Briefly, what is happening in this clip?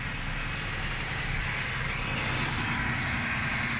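DAF XF 510's PACCAR MX-13 straight-six diesel engine idling with a steady hum and a faint whine.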